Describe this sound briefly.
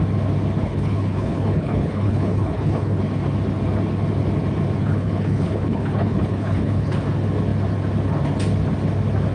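Indesit IDC8T3 8 kg condenser tumble dryer running mid-cycle with a steady low hum and a few faint clicks.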